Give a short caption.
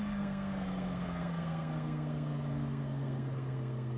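Motorcycle engine running hard under a rider on a racetrack, its pitch falling and climbing again as it slows and accelerates through corners, over a constant rush of wind noise.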